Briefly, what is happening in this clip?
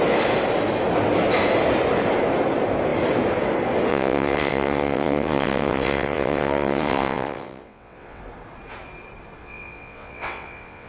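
London Underground train heard from inside the carriage.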